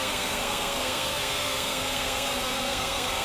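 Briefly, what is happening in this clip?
Brushless motors and propellers of a 250-size FPV racing quadcopter, heard from its onboard camera: a steady buzzing whine whose pitch keeps rising and falling with the throttle, over a constant hiss.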